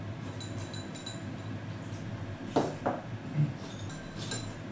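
Chopsticks and spoons clinking against ceramic bowls and dishes at a dinner table, a few light clinks with two louder knocks a little past the middle, over a steady low hum.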